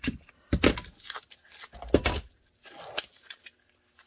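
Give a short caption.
Handling noise from holster forming: blue tape being ripped off the taped gun mold, the mold pulled out, and the stiff formed thermoplastic holster sheet flexed and set down. It comes as an uneven series of crackles, snaps and knocks.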